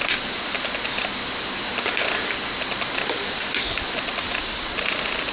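A handful of short sharp clicks, about six spread over several seconds, from buttons being pressed on a TV remote control, over a steady hiss.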